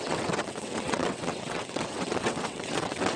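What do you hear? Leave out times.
Sikorsky CH-53E Super Stallion heavy-lift helicopter, its turboshaft engines and rotor making a steady drone with a few steady whining tones.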